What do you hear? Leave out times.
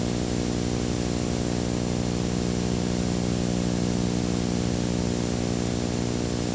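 Steady electrical hum with a hiss over it and no other sound: the bare noise floor of a home-movie film transfer that has no recorded soundtrack.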